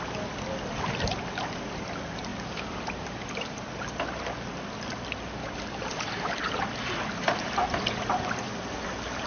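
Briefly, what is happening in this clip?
A steady low hum with light clicks and ticks scattered through it, over faint moving water.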